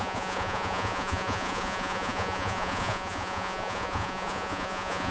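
Steady road and engine noise of a moving bus, heard from inside the passenger cabin.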